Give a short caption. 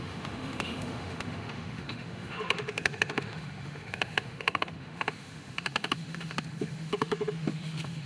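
Hand carving gouges and chisels cutting into wood, in many short clicks and scrapes, over steady traffic noise.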